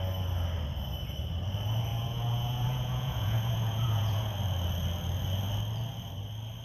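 Steady chorus of insects in a forest: several shrill, unbroken tones at once, with a low hum underneath.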